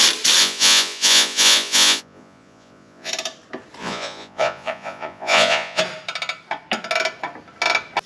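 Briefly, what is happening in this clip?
Hand socket ratchet clicking in runs as the bolts and nut of a new front ball joint are run down, with scattered clinks of metal tools.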